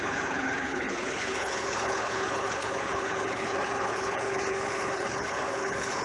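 Massey Ferguson 1433 compact tractor's diesel engine running steadily at a constant speed.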